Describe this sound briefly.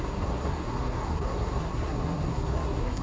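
Steady low hum of idling traffic, heard from inside a small car stopped in a queue.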